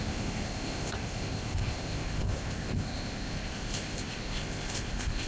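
A few soft knocks and clicks as a water-fed pole and its hose are handled and connected, over a steady low background hiss.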